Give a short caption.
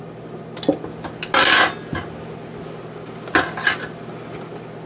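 Clinks and knocks of small containers and tools being handled and set down on a hard surface, in three short bursts.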